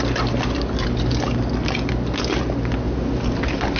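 Two dogs taking small pieces of string cheese from a hand and chewing them: faint, scattered snaps and clicks of jaws and teeth, one a little louder about two and a half seconds in.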